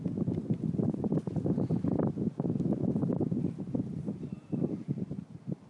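Wind buffeting the microphone in irregular gusts, a rough low rumble that eases off near the end.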